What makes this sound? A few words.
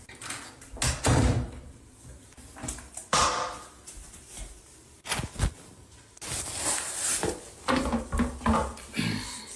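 knocks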